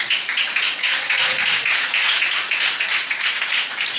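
A small audience clapping: a quiet, steady patter of many hand claps.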